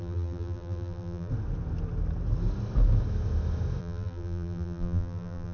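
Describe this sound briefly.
Car engine and road rumble while driving, the engine note gliding up, holding and falling back again and again as the car speeds up and slows. A few sharp knocks cut through now and then.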